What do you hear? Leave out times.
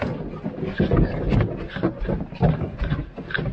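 Footsteps on a dirt portage trail with a carried carbon-fibre canoe and its gear knocking and rattling against the hull.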